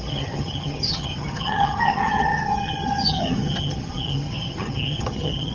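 A rooster crowing once, faint: a single long call of about two seconds that falls away at the end.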